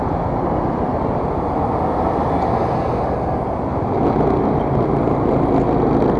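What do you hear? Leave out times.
Motor scooter riding through city traffic.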